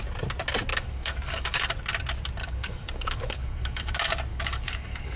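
Irregular small clicks and taps of wiring and Deutsch connector pins and plugs being handled at a tool case, with one sharper click about four seconds in.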